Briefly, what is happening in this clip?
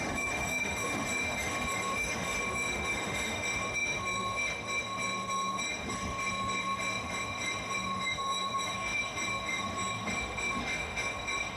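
Diesel locomotive running as it moves off along the track: a dense engine rumble with a steady high whine.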